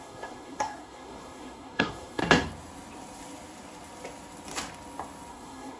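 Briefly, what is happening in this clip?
Cookware clanking: a metal wok knocked against the rim of a cooking pot as spinach is scraped into it, and a wooden spoon tapping the pot while stirring. Scattered clanks.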